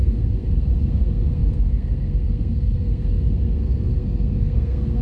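Cabin noise of an Airbus A320neo with Pratt & Whitney PW1100G geared turbofans rolling on the ground: a loud, steady low rumble with a thin, steady hum above it.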